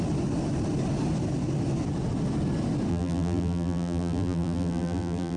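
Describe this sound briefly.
Steady loud roar inside an airliner's cabin: the jet engines and the airflow over the wing during the descent, with the flaps extended.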